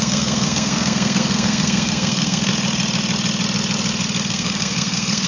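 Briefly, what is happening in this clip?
Saito FG-60R3 three-cylinder radial petrol engine of a 1/5-scale RC warbird idling steadily on the ground.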